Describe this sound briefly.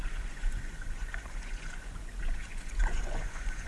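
Kayak paddle strokes dipping and dripping on calm water at an irregular, unhurried pace, over a steady low rumble of wind on the microphone.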